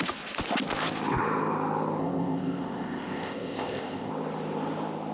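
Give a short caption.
A few sharp knocks and clacks.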